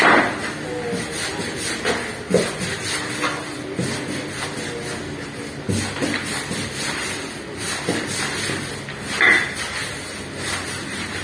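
A rope of durum-wheat pasta dough rolled under the palms on a wooden pasta board: faint, soft rubbing with a few light knocks on the wood, the sharpest one just at the start.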